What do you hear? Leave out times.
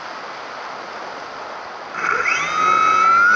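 Wind rushing past a radio-controlled model airplane in gliding flight, heard from its onboard camera.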